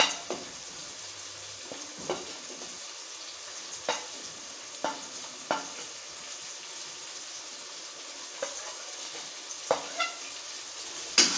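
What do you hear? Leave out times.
Onion and tomato masala sizzling in a frying pan while spices are scraped in off a plate with a metal ladle, with scattered clicks of the ladle.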